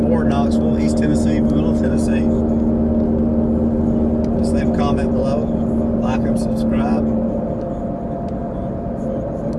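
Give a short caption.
Car engine and drivetrain humming inside the cabin while driving.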